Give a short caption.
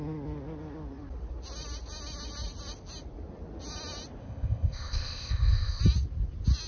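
Bumblebee buzzing around anemone flowers, a wavering drone that comes and goes.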